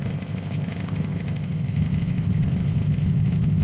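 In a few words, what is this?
outboard motor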